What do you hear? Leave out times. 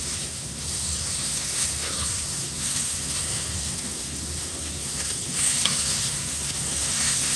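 King oyster mushroom halves sizzling in oil on a hot ridged griddle pan while they are turned over with metal tongs; a steady frying hiss.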